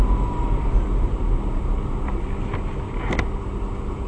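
Steady low rumble of a car driving on a snowy road, heard from inside the cabin, with a few sharp clicks.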